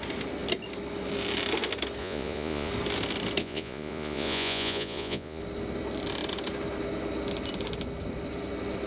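A dismasted sailboat at sea: a steady engine hum with water rushing past the hull in surges every second or two, and now and then sharp clicks and knocks from loose rigging and gear on deck.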